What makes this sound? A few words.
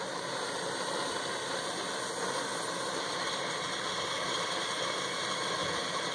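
oil burner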